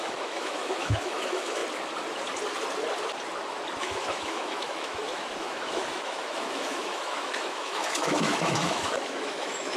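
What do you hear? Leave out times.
Shallow creek water flowing and riffling in a steady rush.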